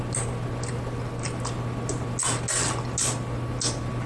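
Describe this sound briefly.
Wet lip smacks and sucking while eating sauce-covered crab meat: scattered short smacks.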